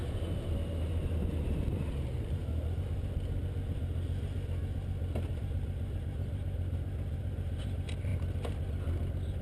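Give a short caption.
Motorcycle engine running on the move.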